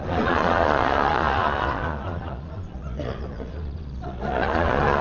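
Studio audience laughing in two waves. The first starts just after the beginning and lasts about two seconds; the second comes in about four and a half seconds in.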